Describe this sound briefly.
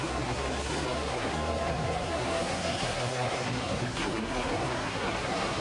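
Rushing water and wind on the hull of the maxi-trimaran Banque Populaire 5 sailing fast, heard from inside the boat as a steady loud rush with a deep rumble underneath.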